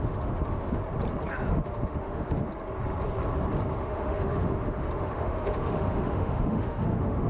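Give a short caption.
Steady wind rushing over the microphone, with the tyre and road noise of a fat-tyre e-bike riding along a road.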